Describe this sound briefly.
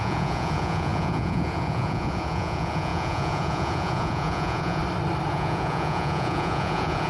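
Jet engines of an Airbus A320 at taxi power, a steady rumble and hiss.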